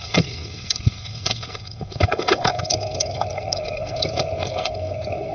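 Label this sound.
clicks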